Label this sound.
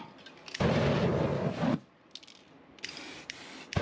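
aerosol flame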